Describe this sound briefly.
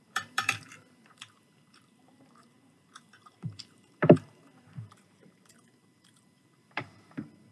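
Close-miked eating of chicken curry and rice: a metal spoon clinking against a ceramic plate and chewing, as a few sharp separate clicks over a quiet background.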